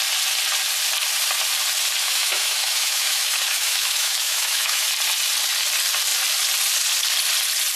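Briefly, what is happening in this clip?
Cabbage and Chinese cabbage sizzling with a steady hiss in a hot pan as they are stir-fried with a wooden spatula.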